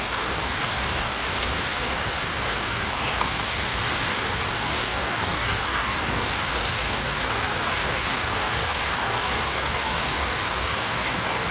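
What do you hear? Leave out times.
Steady rainfall: an even, continuous hiss of rain with a few faint drop ticks.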